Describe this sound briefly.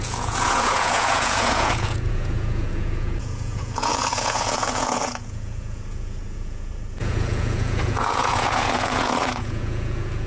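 A car's tyres rolling over and crushing objects: several crunching, crackling passes over a low engine rumble.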